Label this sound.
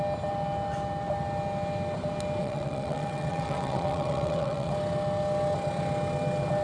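level crossing alarm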